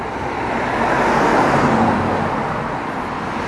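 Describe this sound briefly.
Two road vehicles passing close by, one after the other: the hiss of tyres on the road swells and fades for each.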